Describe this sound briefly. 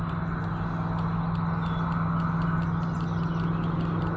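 Steady low mechanical hum, with faint quick ticking above it.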